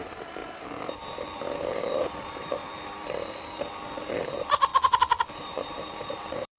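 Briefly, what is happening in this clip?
Electric mixer running with its beaters churning through cake batter in a bowl.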